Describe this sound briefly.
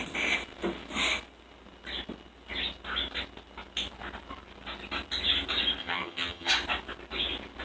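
Two pet budgerigars (parakeets) chattering in short, irregular chirps.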